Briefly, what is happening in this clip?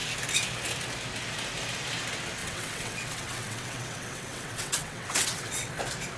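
Model steam locomotive pulling two passenger coaches around the layout track.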